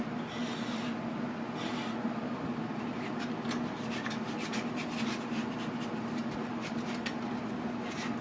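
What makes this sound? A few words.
paint scraping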